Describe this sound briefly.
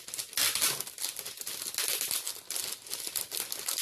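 Clear plastic gift wrapping crinkling and tearing in irregular bursts as it is pulled off a box by hand.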